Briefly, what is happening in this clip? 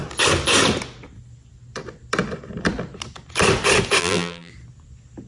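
Cordless Milwaukee impact driver with a Torx 25 bit backing out the four bolts that hold a snowmobile's gauge.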